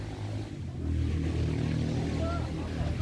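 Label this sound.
engine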